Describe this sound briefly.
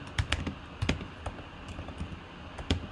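Typing on a computer keyboard.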